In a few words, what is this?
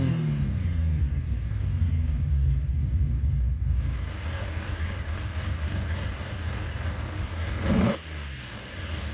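car engine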